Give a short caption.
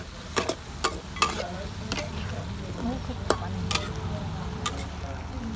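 Duck pieces stir-frying in a large steel wok, sizzling steadily, while a metal ladle scrapes and clinks against the pan about a dozen times at an irregular pace.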